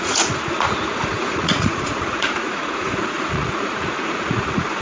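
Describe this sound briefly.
A cardboard-and-plastic battery-charger pack being cut open with a knife and handled on a glass tabletop: scattered knocks, taps and rustles of packaging.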